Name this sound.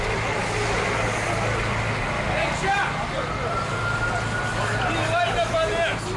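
fire engine siren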